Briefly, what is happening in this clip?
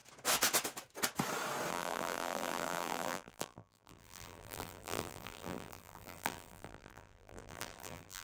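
Vinyl wrap film crinkling and snapping as it is pulled and stretched over a car fender.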